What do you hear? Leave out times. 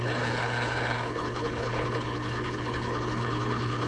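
Benchtop drill press motor running with a steady hum as a twist bit drills a pilot hole through steel plate.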